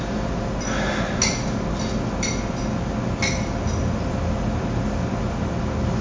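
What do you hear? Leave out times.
Eating utensil clinking against a ceramic bowl while eating.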